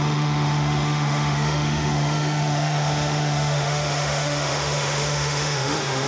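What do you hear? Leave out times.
1998 White farm tractor's diesel engine running at full throttle under load, pulling the weight sled.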